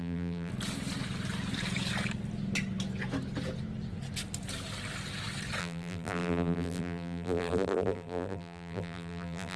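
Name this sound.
water splashing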